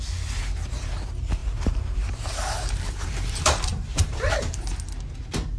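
Phone handling and movement noise with scattered knocks and clicks as the phone is carried and swung about.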